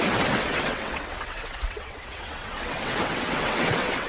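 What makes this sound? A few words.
rushing noise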